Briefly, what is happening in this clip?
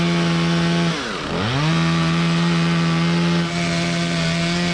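Gas chainsaw at full throttle ripping along a milled wooden board.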